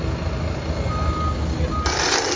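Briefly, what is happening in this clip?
Heavy machinery engine running low and steady.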